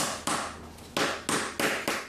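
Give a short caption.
Small ball-peen hammer tapping glued hardwood dowels home in a plywood clamp block, each strike a sharp knock on the wood. A few single knocks come first.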